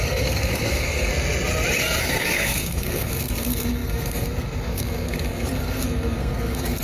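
Small brushless electric motor of an Axial Capra RC rock crawler running at a slow crawl, with a brief rising whine about two and a half seconds in as it powers up the rocks. After that comes a steady low motor hum with small clicks of tyres and pebbles on rock.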